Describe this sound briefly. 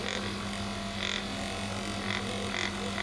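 Magnessage handheld massager running with a steady electric hum while it is rubbed against a cat's fur. Scattered clicks and stretches of brushing, rustling noise come and go over the hum.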